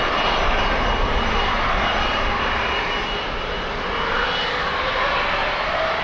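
Twin rear-engined business jet touching down and rolling out on the runway: a steady jet engine rush with a thin high whine that stops about four seconds in.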